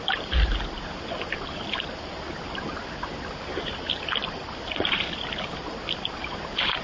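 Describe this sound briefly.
White-tailed deer wading through a shallow pond.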